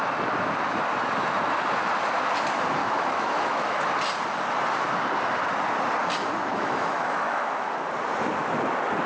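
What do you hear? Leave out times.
Steady road traffic noise from cars and trucks on a multi-lane freeway, tyres on pavement.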